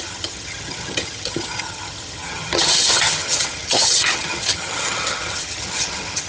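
Small puzzle pieces of a slot-together dinosaur skeleton model handled on a tabletop: faint clicks and taps, a brief rustle about two and a half seconds in, and a short cluster of louder clicks just after four seconds as a piece is picked up.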